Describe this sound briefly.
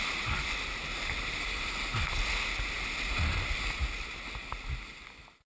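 Whitewater rapid rushing around a kayak as it is paddled through, with splashing and irregular low thumps of water and paddle strokes.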